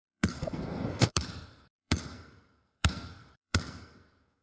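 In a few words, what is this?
basketball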